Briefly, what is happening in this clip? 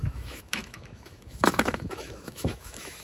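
Scattered clicks, taps and knocks of hands and tools working at radiator fittings and hoses under a car.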